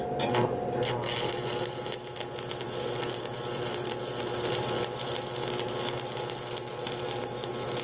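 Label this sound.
welding arc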